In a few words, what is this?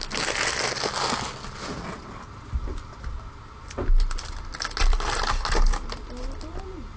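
card pack wrapper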